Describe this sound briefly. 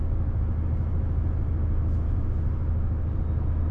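City bus heard from inside the cabin: a deep, steady rumble with a whine that rises and falls as the bus speeds up and slows.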